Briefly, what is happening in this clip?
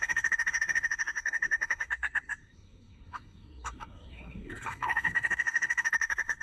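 White-crested laughingthrush (poksay jambul) calling.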